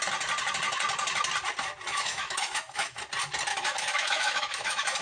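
Wire whisk beating milk in a metal saucepan, a fast steady run of clicking and scraping as the wires hit the pan.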